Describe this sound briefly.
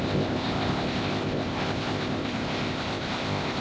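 Debris-laden floodwater pouring over an open dam spillway flap gate: a steady, loud rush of churning water.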